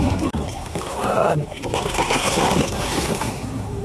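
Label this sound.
fish splashing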